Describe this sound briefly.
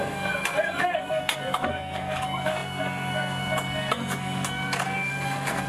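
Steady machinery hum with a high whine inside an M109A6 Paladin self-propelled howitzer's crew compartment.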